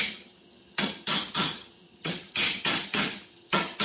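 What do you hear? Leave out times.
Hammer tapping a Ford 6G alternator's stator down into the front plate, worked around in a circle.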